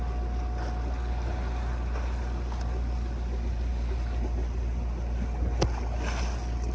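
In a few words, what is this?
boat engine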